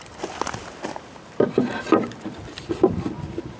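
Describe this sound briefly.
Cordless drill driving screws through a wooden birdhouse into a wooden fence.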